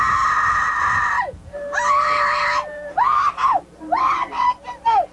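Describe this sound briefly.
A person screaming in pain.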